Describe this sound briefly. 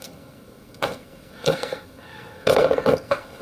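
Small hand tools and model parts handled on a workbench cutting mat: scattered light clicks and taps.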